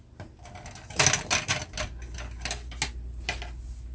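Styrene plastic parts trees (sprues) of a scale model car kit being handled: a sharp click at the start, then a run of irregular light clicks and rattles of plastic on plastic.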